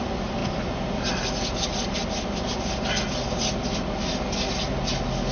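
Idling vehicle engine, a steady low hum heard from inside the cabin. From about a second in there is a run of quick, irregular rubbing or rustling scrapes close to the microphone.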